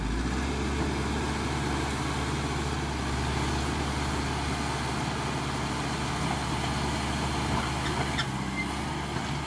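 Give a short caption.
Caterpillar D5K XL crawler dozer's diesel engine running steadily under load, with scattered sharp cracks and knocks as the machine works through brush and loose soil.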